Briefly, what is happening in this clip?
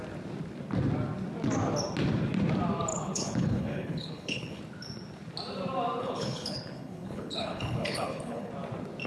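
Basketball bouncing on a hardwood gym floor during play, with repeated short knocks, and players' shouts echoing in a large hall.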